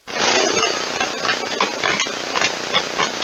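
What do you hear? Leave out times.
Beaver gnawing at the trunk of a large poplar tree.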